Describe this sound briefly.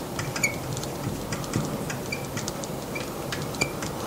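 Marker pen writing on a glass lightboard: faint scattered ticks and short squeaks as the tip strokes across the glass.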